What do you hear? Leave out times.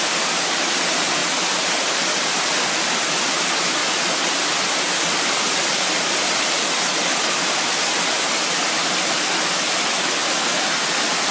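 Waterfall rushing steadily: an even hiss of falling water with little low rumble.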